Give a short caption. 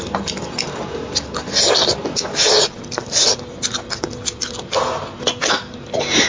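Close-up eating sounds of a person sucking and chewing bone marrow from short bone sections: wet smacks, slurps and clicks at uneven intervals, some loud.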